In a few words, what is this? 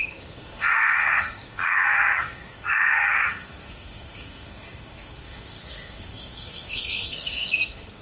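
birds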